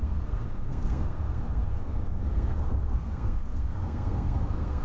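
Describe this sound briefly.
Steady low road rumble inside a moving passenger van at highway speed, mostly tyre and engine noise, with a faint steady whine above it.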